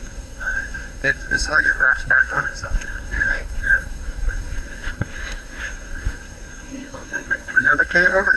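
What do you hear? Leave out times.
Indistinct voices of people talking at a distance, in scattered short phrases, with a faint steady high-pitched tone underneath.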